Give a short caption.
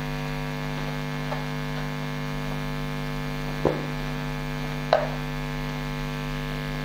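Steady electrical mains hum.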